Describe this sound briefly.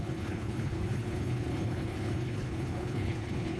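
Cabin noise of a Boeing 787-10 on its takeoff roll and initial climb: a steady engine roar under takeoff thrust with a couple of steady hums.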